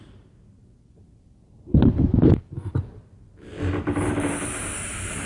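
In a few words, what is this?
vape draw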